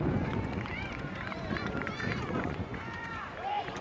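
Scattered, overlapping high-pitched shouts and calls from players and spectators on a soccer field, with no clear words. Wind rumbles on the microphone for about the first second.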